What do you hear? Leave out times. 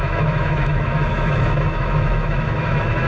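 Honda Pioneer 700-4 side-by-side's single-cylinder engine running steadily while the vehicle drives along a gravel trail. Its pitch dips and rises slightly a few times.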